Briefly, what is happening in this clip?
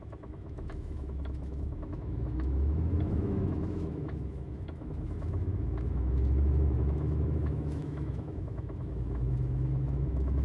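Heavy truck's diesel engine pulling away from a standstill and accelerating, heard from inside the cab.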